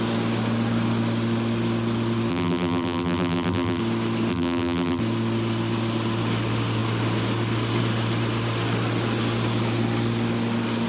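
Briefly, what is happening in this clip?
Electric-converted Craftsman LT1000 lawn tractor running under its 48-volt electric motor with the deck engaged, the belts and mower blades spinning as it drives over grass: a steady, pretty loud hum and whir with no engine exhaust note.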